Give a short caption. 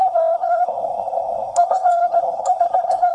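QRP Labs QCX transceiver's Morse sidetone, a steady mid-pitched beep keyed by hand on a straight key, sending a CQ call with the callsign F4WBY over receiver hiss, with faint clicks at the keyings.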